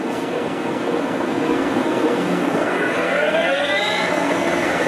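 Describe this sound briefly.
Doosan S700 CNC lathe spindle spinning its chuck over a steady machine hum.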